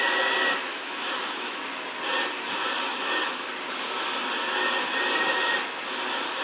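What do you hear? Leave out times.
Vacuum cleaner running steadily. Louder stretches with a slightly rising whine alternate with quieter ones as the nozzle is worked over a cat's fur.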